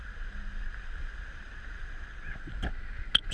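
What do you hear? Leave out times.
Steady wind and water noise aboard a Dragonfly trimaran sailing fast through choppy water, with a constant hiss.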